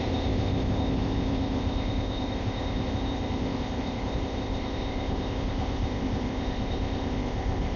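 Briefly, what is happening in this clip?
A large engine running steadily at constant speed: an even, unbroken drone with a steady hum over it.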